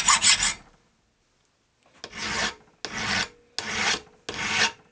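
A hacksaw makes quick short strokes across a steel bolt held in a vise for about a second. After a brief pause, a bastard file rasps across the steel in four slow, even push strokes, filing wrench flats down to the saw-cut guide lines.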